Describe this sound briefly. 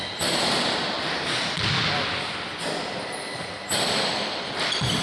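Basketball being dribbled and shot on a gym's hardwood court: about six sharp ball knocks, irregularly spaced, each echoing through the large sports hall, with short high squeaks of sneakers on the floor at several of them.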